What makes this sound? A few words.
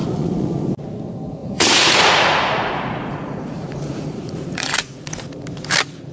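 rifle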